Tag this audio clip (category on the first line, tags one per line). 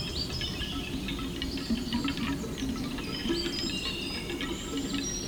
Soundscapes > Nature
artistic-intervention
data-to-sound
modified-soundscape
soundscape
alice-holt-forest
phenological-recording
nature